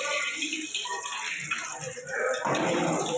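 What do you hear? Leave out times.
Aila fish pieces sizzling in hot oil in a wok.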